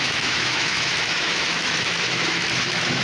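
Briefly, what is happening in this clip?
H0-scale model train of VTG tank wagons rolling along the track: a steady rushing hiss of small metal wheels on the rails.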